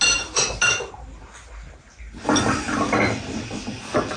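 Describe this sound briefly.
Tableware clinking during a meal.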